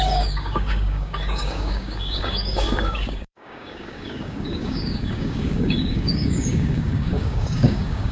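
Birds chirping over a steady outdoor background hum. A little over a third of the way in the sound cuts off abruptly, then a steady rushing background returns, with a few sharp knocks near the end.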